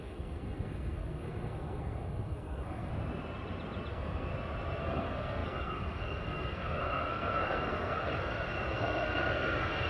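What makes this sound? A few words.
jet engine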